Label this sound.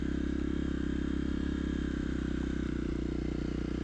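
dirt bike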